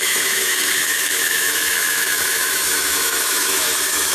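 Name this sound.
chainsaw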